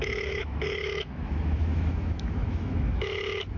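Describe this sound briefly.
Telephone ringback tone from a phone on speaker.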